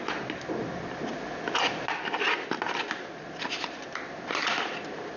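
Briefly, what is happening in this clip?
Irregular hard-plastic clicks and knocks as a DJI Mavic Air flight battery is fumbled against the multi-battery charging hub while trying to slide it into place.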